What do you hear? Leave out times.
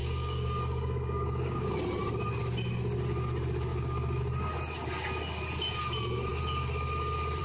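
Cat 6060 hydraulic mining shovel running, its twin Caterpillar 3512C diesel engines droning steadily under a thin, steady high whine.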